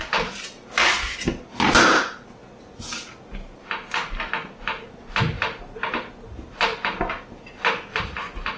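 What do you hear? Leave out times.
Fresh egg pasta dough kneaded by hand on a stainless steel worktop: irregular thumps, slaps and rubbing.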